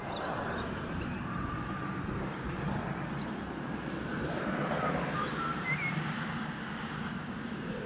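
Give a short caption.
Outdoor park ambience: a steady low background rumble, with a few short bird chirps and faint distant voices now and then.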